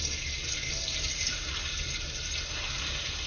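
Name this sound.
water tap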